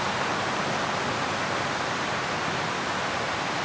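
Steady, even hiss of outdoor background noise, with no distinct events standing out.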